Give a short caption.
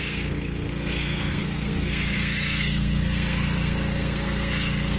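Pressure washer running steadily with a constant motor hum, its water spray hissing and swelling louder at several moments as the jet plays over the car's bodywork.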